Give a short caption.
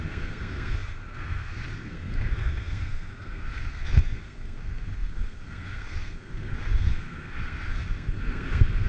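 Wind buffeting the microphone of a skier's GoPro Hero 3 on a downhill run, a gusty low rumble, over the steady hiss of skis running on snow, with a few sharp knocks.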